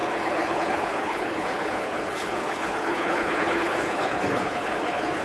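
Steady background noise with a faint even hum and no speech: lecture-room background noise.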